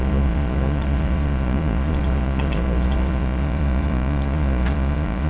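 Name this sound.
clicks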